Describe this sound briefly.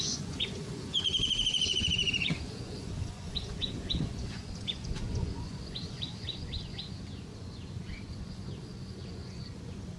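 Small birds chirping, with many short high calls in loose runs.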